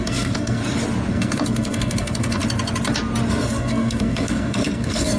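Metal spatulas clicking and scraping against a frozen steel plate as ice cream is chopped and folded: a quick, irregular clatter of taps over a steady low hum.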